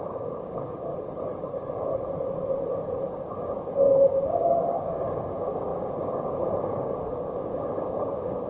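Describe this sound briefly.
Muffled, steady underwater noise of a swimming pool picked up by a submerged camera, as underwater hockey players with fins swim and churn the water nearby.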